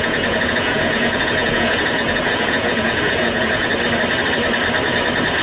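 KitchenAid stand mixer's motor running steadily, beating buttercream frosting in its steel bowl, with a fast even flutter to the hum.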